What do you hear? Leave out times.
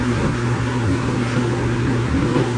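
Steady mechanical hum with a low drone and a couple of higher steady tones, like a running fan or ventilation unit.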